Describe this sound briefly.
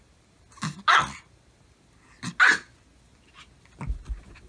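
Maltese barking at the camera: about eight sharp, high barks, some in quick pairs, with short gaps between them.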